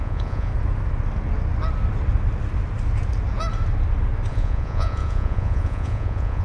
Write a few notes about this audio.
Köln Deutz, Rheinpark, evening ambience, ship and traffic drone, a flock of geese, (Sony PCM D50, Primo EM172)